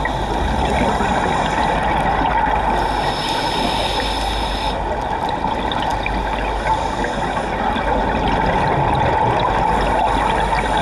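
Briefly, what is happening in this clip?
Underwater ambience heard through a camera housing.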